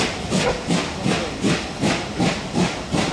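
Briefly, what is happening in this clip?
GWR Grange-class 4-6-0 steam locomotive 6880 Betton Grange starting a train away.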